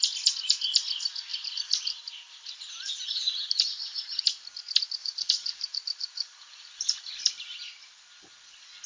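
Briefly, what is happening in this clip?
Recording of a verdin's tick call: sharp, high ticks repeated at an uneven pace, bunched fast in places and spaced out in others, over fainter chatter.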